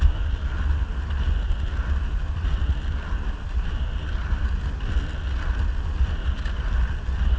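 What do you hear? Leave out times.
Inline skate wheels rolling over asphalt at speed, a steady low rumble.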